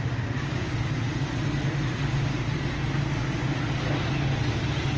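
Diesel locomotive engine heard at a distance as the train approaches: a steady low drone that grows slightly louder.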